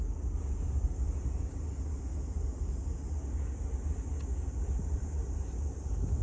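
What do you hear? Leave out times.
Wind buffeting the microphone: a low, fluttering rumble with no steady engine tone in it.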